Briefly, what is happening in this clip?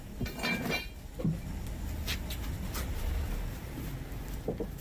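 Metal 20 lb weight plates clinking and scraping as they are slid onto a barbell bar and knocked together. A few separate clanks, some with a short ring.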